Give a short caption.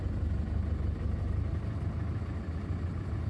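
Vehicle engine idling with a steady low hum, heard from inside the cabin while creeping in slow traffic.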